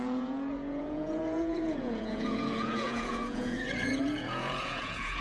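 Car engine revving hard while it spins its tyres in donuts, with tyre squeal. The engine climbs in pitch for about two and a half seconds, drops suddenly, holds, then climbs again near the end.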